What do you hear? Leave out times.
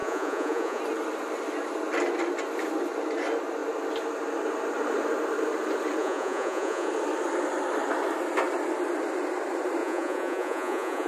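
Volvo crawler excavator running steadily as it digs earth and swings loads into a tipper truck.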